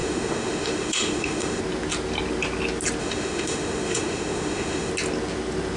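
Close-miked chewing of snow crab meat: soft wet mouth clicks and smacks scattered through, the sharpest about a second in.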